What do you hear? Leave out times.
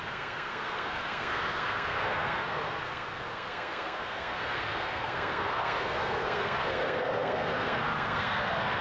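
Boeing 737-800's CFM56-7B turbofan engines at takeoff thrust during the takeoff roll: a continuous jet rush with an uneven, pulsing texture.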